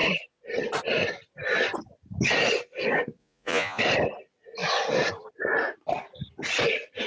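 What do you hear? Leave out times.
A person breathing hard with exertion.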